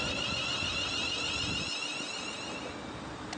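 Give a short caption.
London Northwestern Railway Class 350 Desiro electric multiple unit running past, with a high electric whine from its traction equipment over a steady lower hum.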